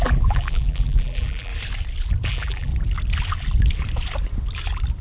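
White domestic duck splashing and sloshing about in a water-filled rubber tub, with irregular splashes, over a heavy wind rumble on the microphone.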